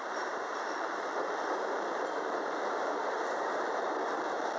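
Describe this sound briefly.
MBTA Red Line subway train pulling out along the platform, the running noise of its wheels and motors growing steadily louder as it gathers speed.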